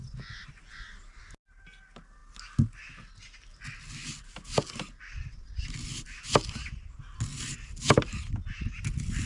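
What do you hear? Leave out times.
A knife cutting through raw potatoes, with short sharp knocks and clicks as the blade meets the wooden board and pieces drop onto a metal tray. Birds call now and then in the background.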